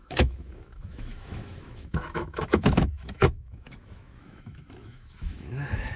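Hard plastic clacks and knocks of hands rummaging in a car's centre-console cubby and cabin trim, with a cluster of sharp clacks between about two and three and a half seconds in.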